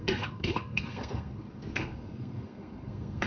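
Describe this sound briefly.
Metal wok ladle scraping and knocking against a wok as a stir-fry is scooped out and plated, in several bursts of clattering over a steady low rumble.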